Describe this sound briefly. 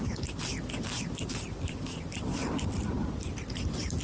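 A cat licking its paw while washing its face: quick, faint, wet tongue clicks that come in runs with short pauses between them.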